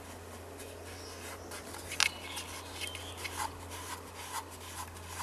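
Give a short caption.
Hands handling parts on a chainsaw's clutch side: small scattered clicks and rubbing.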